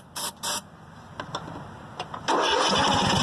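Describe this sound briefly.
Short hisses of starter fluid sprayed into the intake of a Husqvarna riding mower's engine.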